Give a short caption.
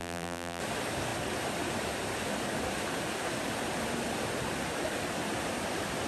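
Small waterfall splashing into a rocky pool.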